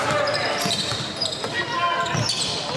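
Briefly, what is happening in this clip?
Basketball being bounced on a hardwood gym court during live play, amid indistinct calls and shouts from players and spectators, echoing in a large hall.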